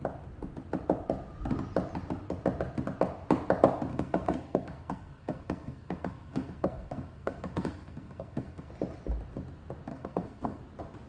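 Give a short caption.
Fingertips tapping rapidly and unevenly on a closed laptop lid, fingering a piano piece without a keyboard.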